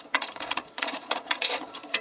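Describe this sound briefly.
Hand ratchet wrench clicking in quick runs with short pauses as a bolt is worked loose.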